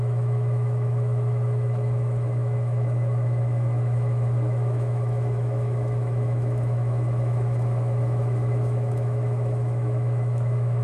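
Metal lathe running steadily with a constant low hum while a single-point threading tool cuts threads on a hydraulic fitting.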